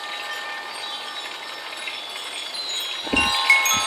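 Wind chimes ringing in a breeze: several overlapping ringing tones at different pitches, each struck and fading, with more strikes near the end. A low thump about three seconds in.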